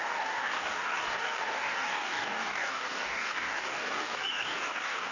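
Audience applauding steadily, with scattered cheers and whoops; one high, rising whoop comes a little before the end.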